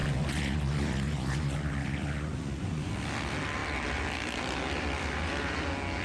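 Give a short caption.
Several motocross bikes' engines revving and running hard as they race past, a continuous mix of engine notes rising and falling with throttle changes.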